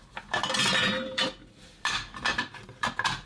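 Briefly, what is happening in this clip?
Black plastic parts of a Briggs & Stratton push-to-prime carburettor and fuel tank assembly being handled and taken apart on a worktop: irregular clatters, knocks and rubbing, some sharp.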